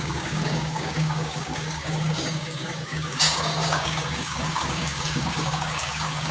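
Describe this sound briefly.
Water rushing into a squat toilet pan and down its drain.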